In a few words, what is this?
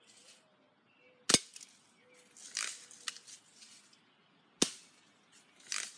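gunshot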